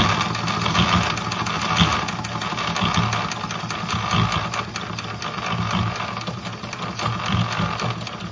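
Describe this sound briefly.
Wilesco model live steam tractor running, its stamped metal gears making a noisy, fast rattling clatter.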